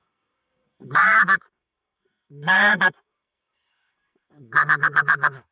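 Goose honking in four short bursts of rapid calls, about one and a half seconds apart, the last burst the longest.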